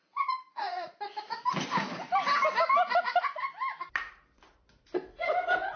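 People laughing hard in quick, breathy bursts. The laughter breaks off for about a second partway through, then starts again as giggling laughter.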